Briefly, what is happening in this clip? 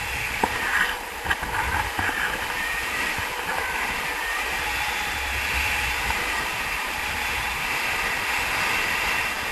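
Wind rushing over an action camera's microphone during paraglider flight: a steady rush of airflow with a fluctuating low rumble of buffeting.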